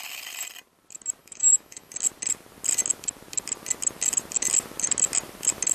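Footsteps crunching through dry brush and loose shale stones, a string of irregular crisp ticks that grows slowly louder as the walker comes closer.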